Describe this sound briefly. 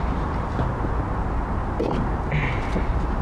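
Metal pry tool knocking and clicking against the old axle seal in a Ford Fiesta ST's aluminium transmission case as it is levered out. Four sharp knocks.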